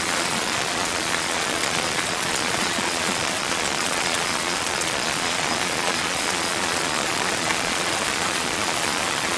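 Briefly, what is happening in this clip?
Steady, even hiss of falling water, with a few scattered light ticks of drops.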